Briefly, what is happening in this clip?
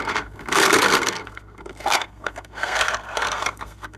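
Hands handling small plastic containers.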